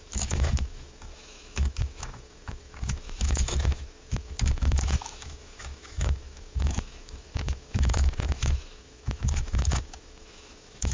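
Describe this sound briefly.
Typing on a computer keyboard in irregular bursts with pauses between them, the keystrokes heard as light clicks over dull thumps.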